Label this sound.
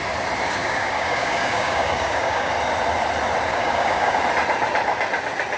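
freight train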